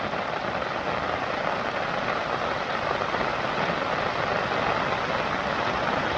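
Heavy rain falling in a steady, even hiss that starts after a short cut and ends abruptly near the end.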